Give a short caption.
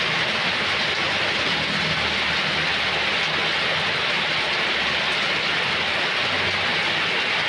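Heavy rain pouring onto flooded ground, a dense, steady hiss.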